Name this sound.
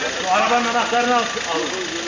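voices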